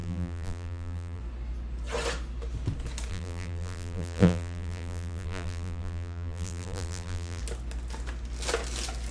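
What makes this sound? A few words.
shrink wrap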